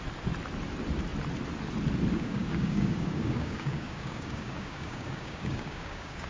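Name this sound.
thunderstorm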